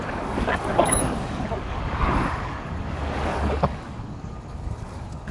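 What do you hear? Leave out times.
A car driving past on the road.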